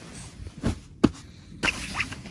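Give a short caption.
Sleeping bag and bedding being gathered and shoved around in a pop-up camper tent: steady fabric rustling broken by scattered sharp knocks and thunks.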